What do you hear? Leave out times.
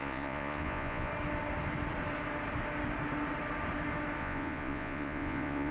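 Steady drone of a ship's machinery, a constant hum over a wash of noise.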